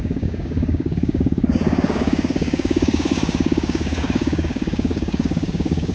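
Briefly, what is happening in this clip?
Wind buffeting the microphone, giving a steady fluttering low rumble.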